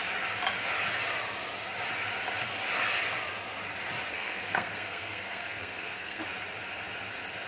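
Wooden spoon stirring chunks of eggplant, potato and dried shrimp as they sizzle in an open pressure cooker, with a short knock of the spoon against the pot about half a second in and another about four and a half seconds in.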